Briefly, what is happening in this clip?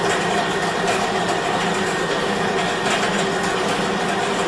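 Small electric motor running with a steady whirring hum, the kind that drives the working features of a model railway layout.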